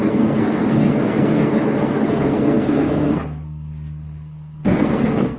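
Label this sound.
car lift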